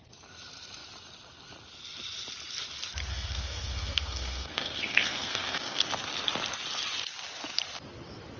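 Zucchini and chicken fritters sizzling in hot oil in a frying pan, a steady fizzing hiss with scattered pops and crackles. The sizzling cuts off abruptly near the end.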